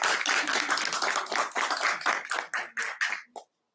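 Small group applauding, the claps thinning out and stopping about three and a half seconds in.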